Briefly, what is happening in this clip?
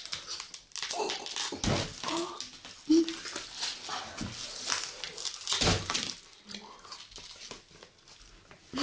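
Close-miked crunching and chewing of a raw broccoli head bitten without hands: a steady run of short crisp snaps, with breaths and a few short grunts between bites.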